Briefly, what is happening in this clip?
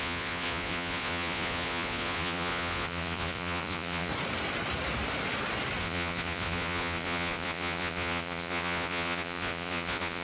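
Heavy thunderstorm rain pouring steadily, a dense even hiss of drops hitting the ground and surfaces. A low rumble swells up and fades a few times underneath it.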